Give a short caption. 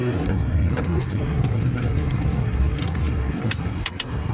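Car driving at a steady speed, heard from inside the cabin: a steady engine and road drone with a low hum.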